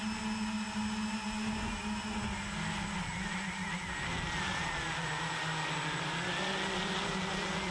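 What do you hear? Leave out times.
Walkera QR X350 quadcopter's four electric motors and propellers buzzing, heard up close through the onboard GoPro over a steady rushing noise.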